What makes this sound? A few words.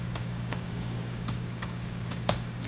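computer keyboard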